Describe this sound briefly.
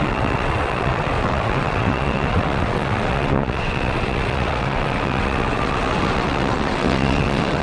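Water rushing and a raft sliding fast down an enclosed ProSlide Mammoth water-slide tube: a loud, steady rush that goes on without a break.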